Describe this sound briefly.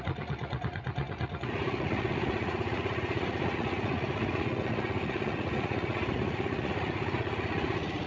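A wooden fishing boat's inboard engine running steadily with a rapid pulsing beat.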